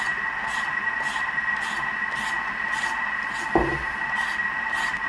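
Y-shaped vegetable peeler scraping along a raw carrot, shaving off ribbons in quick strokes about two a second, with one knock on the wooden cutting board a little before halfway.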